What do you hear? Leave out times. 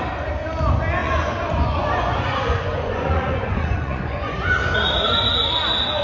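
Basketballs bouncing repeatedly on a hardwood gym floor, with children's voices and calls echoing around a large gym.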